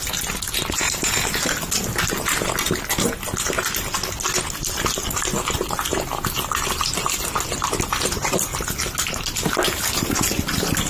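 Jack Russell terriers eating wet meat in jelly from bowls: a steady, irregular stream of soft licking, chewing and smacking clicks.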